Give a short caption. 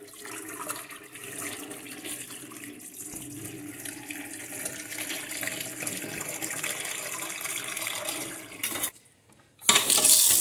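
Kitchen tap running into a stainless steel sink while raw pig offal is handled and rinsed in a metal bowl, with a few knocks against the bowl.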